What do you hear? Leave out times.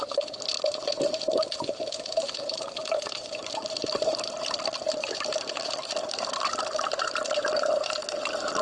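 Underwater ambience picked up by the camera: a steady water hiss full of small crackling clicks over a faint steady hum.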